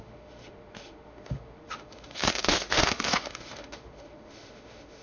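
Topps Allen & Ginter baseball cards sliding and rubbing against one another as a stack is flipped through by hand, with a loud scraping rush of cards about two seconds in.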